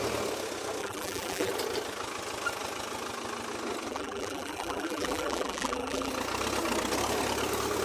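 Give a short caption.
Valmet 86 iD tractor's diesel engine running steadily at low throttle under load while its front blade pushes brush.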